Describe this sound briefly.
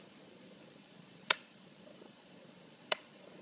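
A cat purring steadily and faintly, with sharp taps of its paw on a tablet screen.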